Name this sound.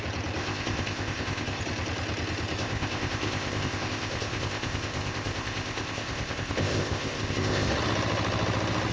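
motorcycle engine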